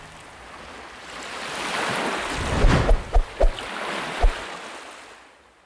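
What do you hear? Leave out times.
A rushing noise, like surf or wind, swells and fades away.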